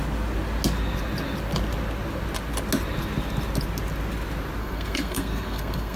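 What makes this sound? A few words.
metal parts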